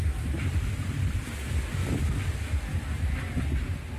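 Wind buffeting the microphone: a loud, uneven low rumble that runs on without a break, with sea surf mixed in underneath.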